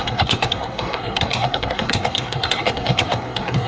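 Computer keyboard typing: a quick, irregular run of keystrokes as a short phrase is typed into a search box.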